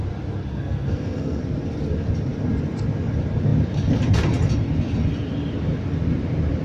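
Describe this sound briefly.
Engine and road noise inside a Scania coach's cabin on the move.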